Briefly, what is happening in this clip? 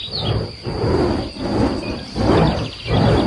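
Burning juggling torches whooshing through the air as they swing and spin: a few surges early.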